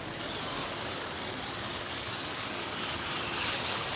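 Steady city street traffic noise, a continuous mix of passing vehicle engines and road noise.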